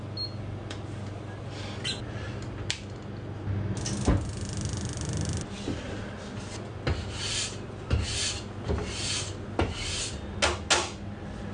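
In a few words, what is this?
machine hum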